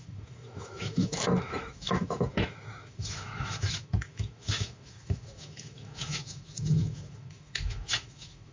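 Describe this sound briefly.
Thin plastic slime bottles crackling and crinkling as they are squeezed by hand, with soft slime squishes and scattered sharp clicks.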